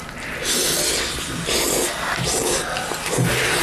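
Birria ramen noodles being slurped: several short drawn-in slurps, with breathing between them.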